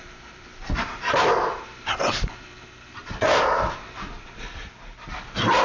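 Akita dog barking three times, about two seconds apart, with a few shorter, softer sounds in between.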